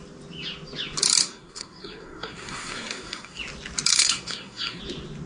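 Birds chirping: short, high chirps about every two to three seconds, with smaller notes between and a faint hiss near the middle.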